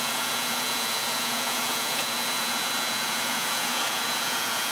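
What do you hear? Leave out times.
Two-stage plastic recycling extrusion line running steadily: a constant machine whir and hiss with a steady low hum and a faint high whine.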